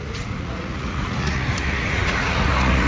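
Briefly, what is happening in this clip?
Road traffic.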